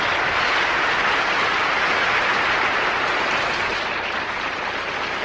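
A large audience applauding steadily, the applause easing off over the last couple of seconds.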